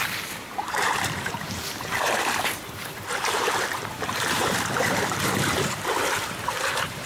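Legs wading through shallow water, splashing with each stride, about once a second.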